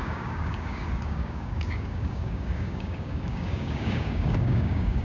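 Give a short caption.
Street sounds heard while walking: a steady low wind rumble on the microphone.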